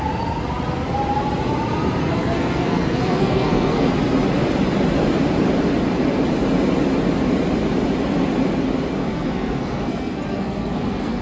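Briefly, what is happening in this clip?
Lisbon Metro train pulling out of an underground station: its electric traction motors whine on one steady note.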